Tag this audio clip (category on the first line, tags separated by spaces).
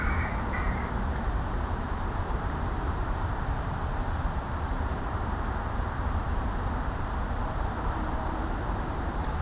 Soundscapes > Nature
raspberry-pi phenological-recording nature meadow alice-holt-forest natural-soundscape soundscape field-recording